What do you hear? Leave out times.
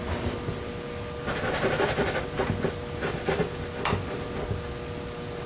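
Paintbrush bristles scrubbing and dabbing oil paint onto a stretched canvas.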